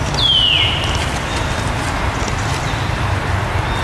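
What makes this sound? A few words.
animal call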